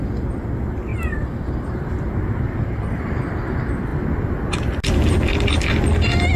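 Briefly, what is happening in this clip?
Cat meowing over a steady low background rumble.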